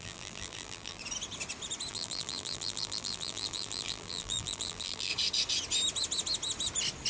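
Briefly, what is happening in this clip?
Baya weavers chattering at their nests.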